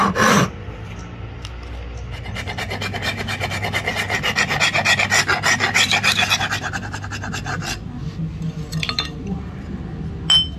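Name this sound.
file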